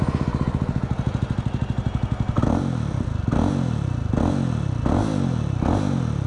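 2024 Jawa 350's single-cylinder engine running through its open silencer with the dB killer removed, giving a loud, deep thump at idle. About two and a half seconds in it is revved in five quick throttle blips, each dropping back to idle.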